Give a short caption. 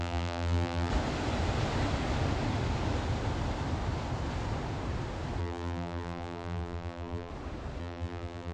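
Ocean surf washing against a rocky shore, with wind on the microphone.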